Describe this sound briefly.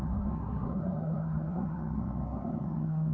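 A large gong played with soft mallets in a continuous roll, sounding as a deep, dense, sustained hum of many overlapping tones with no separate strikes.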